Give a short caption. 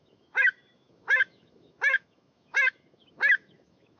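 Pied avocet calling.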